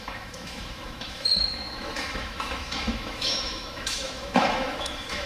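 Sneakers squeaking briefly on a hardwood gym floor, three times, among scattered thumps and faint voices.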